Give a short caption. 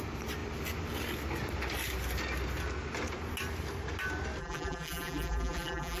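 Steady low rumble of heavy machinery running, with scattered short scrapes and clinks of steel shovels working sand.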